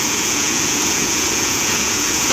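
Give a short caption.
Kobelco SK220XDLC crawler excavator's diesel engine running steadily as it works soil with its bucket, with a few short knocks from the machine.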